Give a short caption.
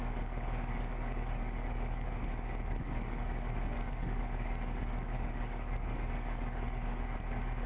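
2007 Carrier central air-conditioner condensing unit running: a steady hum from its Copeland scroll compressor, over the rush of the condenser fan.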